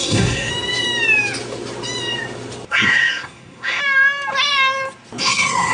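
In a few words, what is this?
cat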